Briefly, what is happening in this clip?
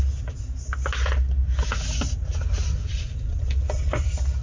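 Cardstock being folded and creased along its score lines by hand: scattered light taps and rubbing of paper, over a faint steady low hum.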